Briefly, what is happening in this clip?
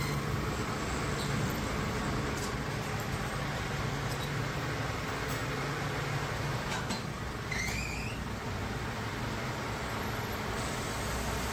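Metal lathe machinery running steadily in a workshop while turning and cutting steel motorcycle engine valves.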